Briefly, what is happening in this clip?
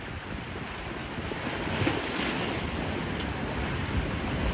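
Choppy inlet waves breaking and washing, with gusting wind buffeting the microphone.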